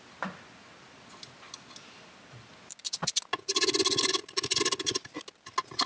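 Screwdriver turning a bearing retainer screw into an aluminium motorcycle crankcase half. After a quiet start, a run of fast, faint clicking and scraping begins about two and a half seconds in.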